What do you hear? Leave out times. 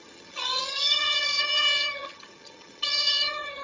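Domestic cat meowing: three long, drawn-out meows at a steady pitch.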